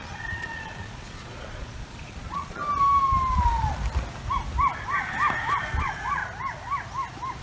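A bird calling: one long falling whistle, then a quick run of about ten rising-and-falling notes, roughly three a second.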